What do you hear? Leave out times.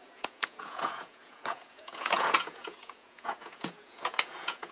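Irregular clicks, taps and rustles of an action figure's cardboard box and packaging being handled.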